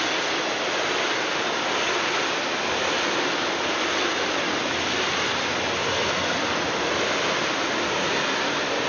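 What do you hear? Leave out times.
A long train of covered freight wagons rolling past close by at speed: a loud, steady roar of steel wheels on rail.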